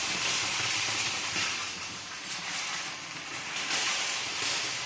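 Car driving away along a dirt track, its tyres crunching on loose gravel and dust with the engine under it, slowly fading.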